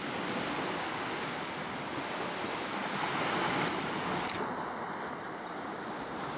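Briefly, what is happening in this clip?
Surf breaking and washing up a sandy beach.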